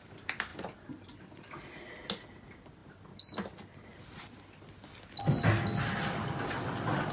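Smeg DWAU157XT dishwasher's control panel giving a short high beep at a button press, then two more beeps as the cycle starts. At the same moment a steady rush of water sets in as the machine begins to fill.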